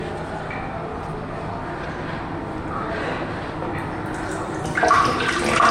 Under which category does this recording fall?
Sound effects > Natural elements and explosions